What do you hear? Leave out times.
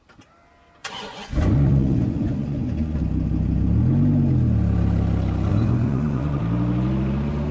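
A sharp knock.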